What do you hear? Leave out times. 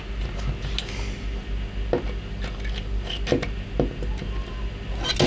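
Side cutters snipping plastic pin header strips to length: a few sharp snaps spread out.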